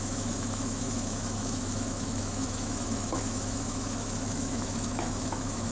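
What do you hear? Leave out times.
Chopped onions, tomatoes and bell peppers sizzling in oil in a nonstick wok.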